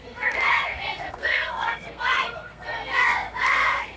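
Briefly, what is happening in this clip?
Cheerleading squad shouting a cheer in unison, a steady rhythm of short yelled calls.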